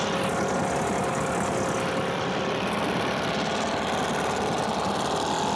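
British Seagull Forty Plus outboard motor, a single-cylinder two-stroke, running steadily while clamped in a bin of water as a test tank. It runs on old fuel after starting on the second pull.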